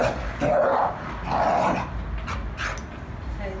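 Dogs barking and growling in rough play: three loud barks in the first two seconds, less than a second apart, then quieter scuffling.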